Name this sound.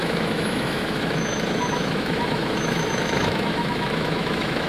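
road traffic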